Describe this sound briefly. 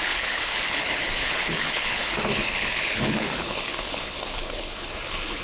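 Balls of ground beef sizzling on a hot gas griddle as they are smashed flat with a burger press.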